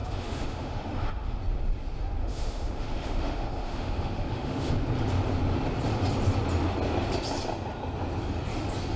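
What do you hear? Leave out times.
Double-stack intermodal freight train's well cars rolling past at close range: a steady, loud rumble of steel wheels on rail, broken by occasional sharp clicks and brief higher screeches from the wheels.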